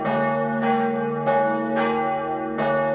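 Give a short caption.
Church bells ringing from the tower, calling to the 11 o'clock high mass.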